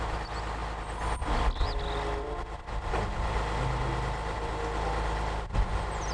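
Heavy tow truck's diesel engine running steadily while its hydraulic crane boom is worked, with a few brief knocks, the sharpest about five seconds in.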